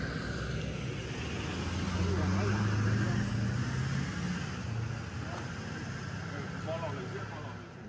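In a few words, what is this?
vehicle engine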